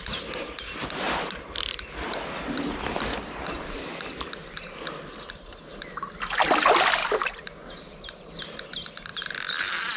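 Small birds chirping in short scattered calls. About two-thirds of the way through comes a brief splash as the hooked barbel thrashes near the bank. Near the end the fixed-spool reel starts a loud, fast ratcheting.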